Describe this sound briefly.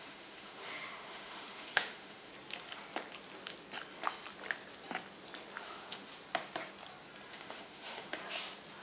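Spoon stirring and mashing a wet minced pork and egg mixture in a stainless steel bowl: irregular wet squelches with clicks and scrapes of the spoon against the metal.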